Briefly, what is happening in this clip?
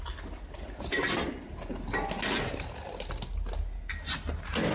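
A steady machine hum that cuts off abruptly. After a short break come irregular knocks and scrapes of metal tools and refractory ramming mass being worked around the steel former of an induction furnace lining.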